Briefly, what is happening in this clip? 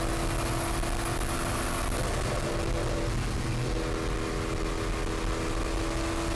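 Porsche 935 racing car's flat-six engine heard from inside the cockpit at racing speed, its pitch climbing and dropping as it changes gear several times, over a steady hiss.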